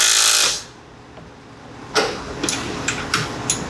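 Cordless drill running briefly, driving a seat belt mounting bolt tight, and stopping under a second in. A few light metal clicks and knocks follow.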